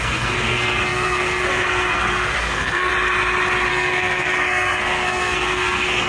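Model Union Pacific steam locomotive and its train running along the layout track: a steady whirr of the motor and wheels on the rails with a constant low hum. It grows louder about halfway through as the train passes close.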